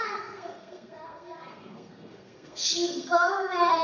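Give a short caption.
Young children's voices reciting lines.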